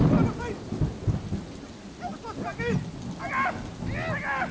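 Hunting hounds baying and yelping in clusters of short cries that rise and fall in pitch, starting about two seconds in. Wind buffets the microphone with heavy rumbling, strongest in the first second and a half.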